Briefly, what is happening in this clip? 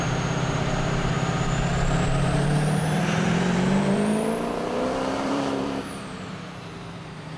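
Chevrolet Duramax 6.6 L diesel in a Silverado 2500HD with an aftermarket exhaust, running on a chassis dyno.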